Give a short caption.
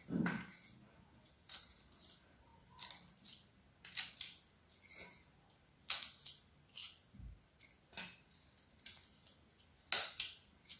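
Small hand carving gouge slicing short cuts into the wood of a branch.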